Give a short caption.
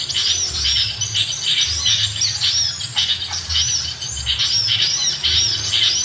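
Small birds chirping rapidly and without pause, a lure recording of bird calls played from an MP3 player to draw wild birds down to the trap. A low, uneven rumble of wind on the microphone runs underneath.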